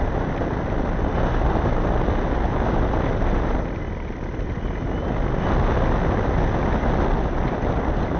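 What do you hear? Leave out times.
Engine and propeller of a large RC Quaker model airplane running close to the microphone while the plane is on the ground, the sound dropping and coming back up several times as the throttle is eased and opened.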